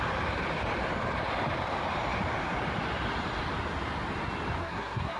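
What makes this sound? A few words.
airplane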